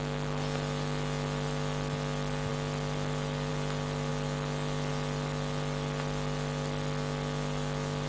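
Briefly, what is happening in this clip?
A steady low hum made of several fixed tones, unchanging throughout.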